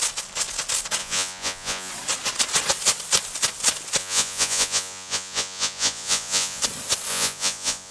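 Nico Strobe Flash strobe fountains burning on paving stones, giving a fast, irregular string of sharp pops, several a second, with no letting up.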